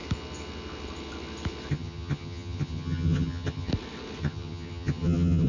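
Stylus tapping and sliding on an iPad's glass screen during handwriting: scattered faint clicks, with two short low rumbles, one in the middle and one near the end, over a faint steady hum.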